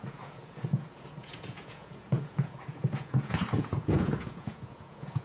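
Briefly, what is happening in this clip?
Border Terrier puppies and their mother moving about, claws clicking and scrabbling on a tile floor with scuffling on a rug.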